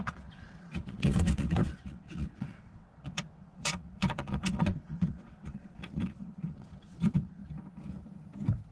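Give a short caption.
Irregular small clicks, taps and knocks of a dimmer switch in its plastic mounting bracket being worked by hand into its cutout in a wooden wall panel, over a steady low hum.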